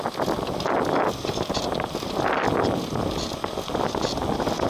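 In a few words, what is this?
wind noise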